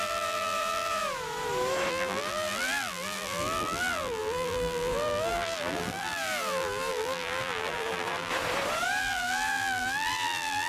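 Multirotor drone's motors and propellers whining, the pitch rising and falling with the throttle as it manoeuvres, then climbing and holding higher near the end. A brief rush of noise comes about five and a half seconds in.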